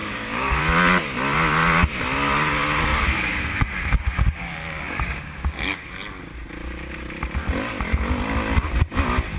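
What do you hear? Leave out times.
Motocross bike engine idling steadily.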